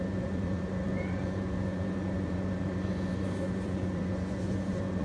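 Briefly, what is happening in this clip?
Steady mechanical hum of room noise, a low drone with a few faint steady tones, unchanging throughout.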